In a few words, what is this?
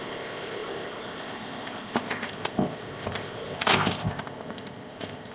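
hum, door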